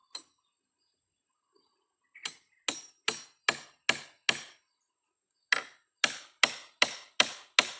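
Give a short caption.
Hammer blows driving a nail into a wooden post: a single knock.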